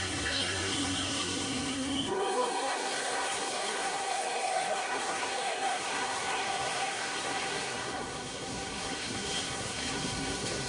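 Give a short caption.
Norfolk Southern GE Dash 9-40CW diesel locomotive sounding its air horn in a long-long-short-long grade-crossing pattern as it passes.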